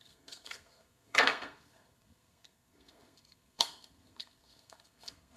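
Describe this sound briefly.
Hard plastic 3D-printed mold-box walls being slid off a freshly cast plaster block and handled on a tabletop: scattered clicks and knocks with a few short scraping rubs.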